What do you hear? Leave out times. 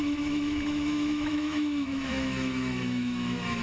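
2005 Suzuki GSX-R600 inline-four engine held at high revs under race load, heard from on board.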